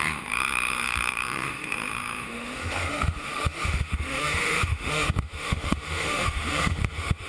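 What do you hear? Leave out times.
Motocross dirt bike engine heard onboard, revving up and dropping again and again as the rider shifts and throttles around the track, with sharp knocks as the bike hits bumps.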